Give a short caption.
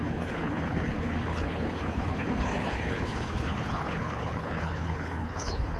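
Outdoor ambience: a steady low hum of road traffic.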